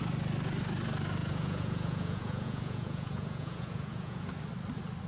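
A motor vehicle engine running, loudest for the first two seconds and then fading as it moves away, with one sharp click about four and a half seconds in.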